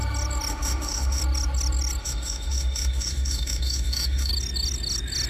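Crickets chirping in a steady, rapid rhythm of about five chirps a second, over a low steady hum.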